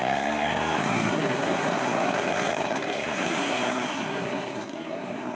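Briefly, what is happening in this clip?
Paramotor engine and propeller running hard, the engine note rising and falling again and again as the throttle changes.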